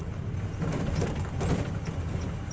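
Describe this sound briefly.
Open-sided passenger shuttle car in motion, heard from a seat on board.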